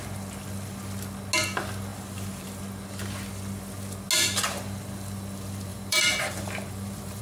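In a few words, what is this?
spatula stirring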